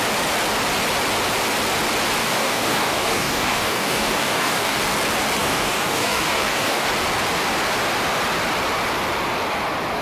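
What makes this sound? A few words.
wind noise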